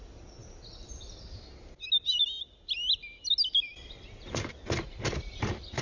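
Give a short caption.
A chef's knife chopping green chilies and fresh herbs on a wooden cutting board, in quick runs of knife strikes broken by short pauses. Birds chirp in the background.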